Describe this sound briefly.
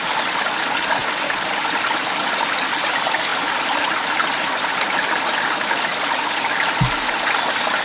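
Steady rush and trickle of a forest stream running over rocks.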